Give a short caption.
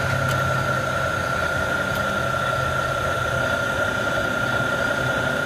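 O-gauge model diesel locomotive running slowly, its electric motor giving a steady high-pitched whine over the rumble of its wheels on the track.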